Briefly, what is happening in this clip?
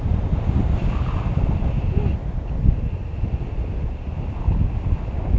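Wind buffeting the camera microphone of a paraglider in flight.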